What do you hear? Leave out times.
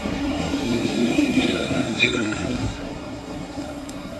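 Alstom Citadis tram running along the track.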